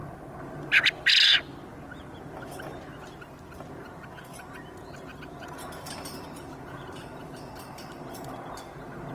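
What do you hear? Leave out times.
Male Japanese quail crowing.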